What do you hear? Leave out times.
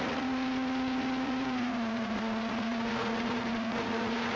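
Electric motor and propeller of a ParkZone Trojan T-28D RC plane in flight, heard through the plane's own onboard camera: a steady hum over a background hiss.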